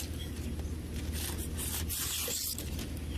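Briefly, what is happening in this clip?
Bolo knife scraping along coconut leaflets, stripping the leaf blade off the midribs to make tingting for a broom.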